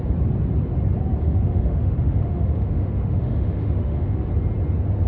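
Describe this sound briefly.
Steady low outdoor background rumble at an even level, with no distinct events.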